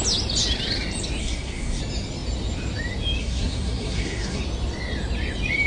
We are sleeping outside, in the garden of an abandoned house, partially destroyed because of a large collapse into the underground mine. Before waking up, I recorded the dawn chorus. At the end of the recording, the clock is ringing, it's time to wake up.
Saint-Martin-le-Vinoux, France, 30 March